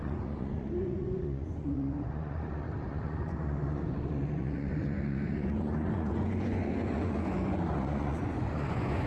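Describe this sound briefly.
Highway traffic.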